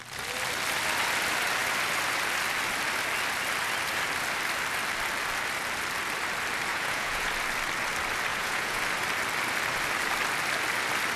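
Audience applause: a few scattered claps, then within a second a full, steady round of clapping from a large crowd.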